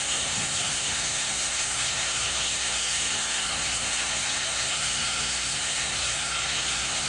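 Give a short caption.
Engine of an agria 2500 hydrostatic two-wheel tractor running steadily with a stone burier fitted.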